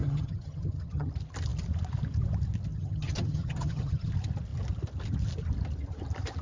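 Wind buffeting the microphone with a low uneven rumble, and water lapping against the hull of a small outrigger boat, with a few short splashes or knocks.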